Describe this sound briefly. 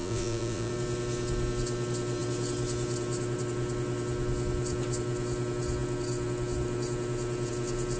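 Steady low hum in a quiet room.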